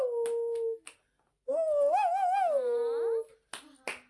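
Two long, wavering, howl-like vocal cries: the first dies away about a second in, and after a short pause the second rises, wavers and slides down at its end. A few sharp clicks fall between them.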